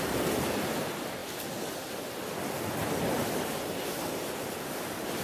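Ocean surf: waves washing in as a steady rush that swells and eases a few times.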